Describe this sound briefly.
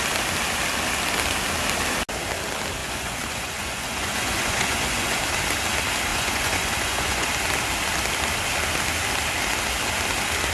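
Steady rain falling together with a small stream splashing down a stepped cascade of rocks, an even hiss.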